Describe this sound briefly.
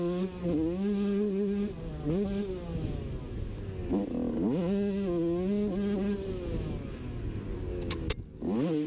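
Yamaha YZ125's single-cylinder two-stroke engine revving hard on a dirt track, its note climbing and falling over and over as the rider opens and rolls off the throttle and shifts, heard from on the bike.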